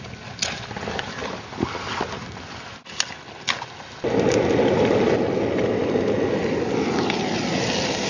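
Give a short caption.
Dry brush burning on a campfire.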